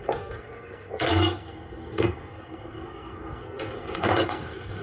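Brass rimmed 30-40 Krag cartridge cases clinking as a small brass annealer's rotating drum feeds them and drops them out: several sharp metallic clinks, the loudest a little over a second in, over a faint steady hum of the machine running.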